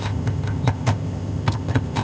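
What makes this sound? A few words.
clicks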